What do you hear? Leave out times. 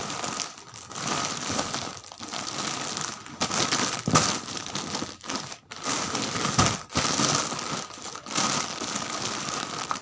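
Plastic mailer bag crinkling and rustling as it is handled and turned over.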